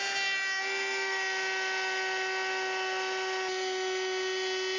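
Jupiter JRT-18P cordless brushless trim router running at full speed with a steady high whine, its bearing-guided 45° chamfer bit cutting along the edge of a wooden board.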